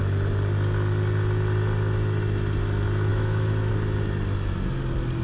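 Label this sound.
scooter engine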